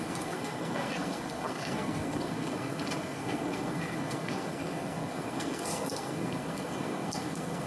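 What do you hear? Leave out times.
Close-up chewing and wet mouth sounds of someone eating grilled beef steak and rice, with scattered small clicks and taps throughout.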